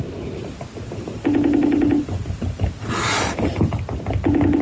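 A phone ringing out on an outgoing call: a short buzzing ring tone from the phone's speaker, heard twice about three seconds apart. A brief rustle comes between the two rings.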